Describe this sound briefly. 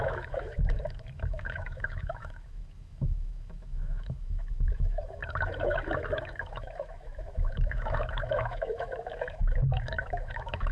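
Muffled water rushing and gurgling past an underwater GoPro camera mounted beneath a moving kayak, with a steady low rumble.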